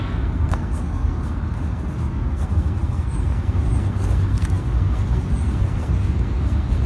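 Pen scratching across notebook paper as a line of handwriting is written, over a steady low rumble. A few faint high chirps come through now and then.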